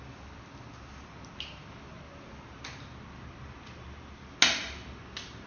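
Two sharp slaps of bare hands, about a second apart near the end, after a few faint taps.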